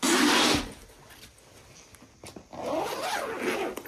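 Zipper of a fabric soft rifle case being pulled open in two runs: a short, loud rasp near the start and a longer rasp from about three seconds in whose pitch rises and falls as the pull speeds up and slows.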